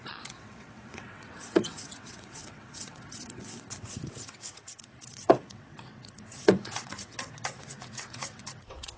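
Metal clicks and rattles of a socket wrench on an extension unscrewing a spark plug, with three louder clanks of the tool.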